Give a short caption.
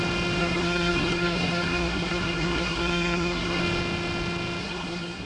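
Brushless electric motor and 10x7 propeller of a 1.8 m foam FPV plane, heard from the camera on board, holding one steady pitch under a rush of wind noise.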